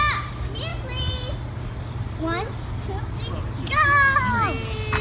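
Children squealing and calling out in high, gliding voices as they slide down the steel playground poles, ending in one long, slowly falling cry near the end.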